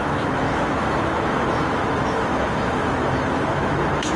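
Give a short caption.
Steady outdoor background noise with a few scattered sharp clicks.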